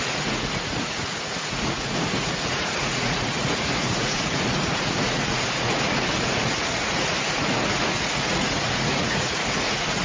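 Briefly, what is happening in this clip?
Compressed-air jets of an onion peeling machine hissing steadily as they blow the dry skins off the onions.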